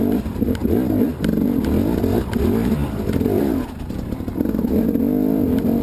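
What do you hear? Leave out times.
KTM 300 two-stroke enduro motorcycle engine revving up and down under constant throttle changes while climbing over rocks and roots, with knocks from the bike over rough ground.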